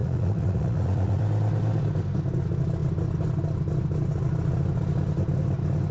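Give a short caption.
John Deere superstock pulling tractor's diesel engine working hard under load on a pull, heard from on board.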